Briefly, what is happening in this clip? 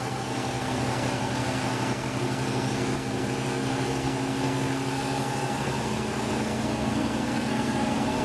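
MerCruiser 350 Mag MPI V8 sterndrive engine running steadily under way, the boat up on plane.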